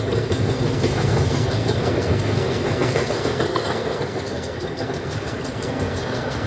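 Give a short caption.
BNSF double-stack intermodal freight train rolling past close by: a steady rumble of container wagons with the clickety-clack of wheels over the rail joints.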